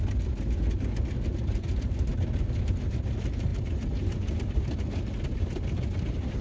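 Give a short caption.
RYKO rollover car wash at work on the truck, heard from inside the cab: spinning cloth brushes and water spray make a dense rushing and slapping over a low rumble.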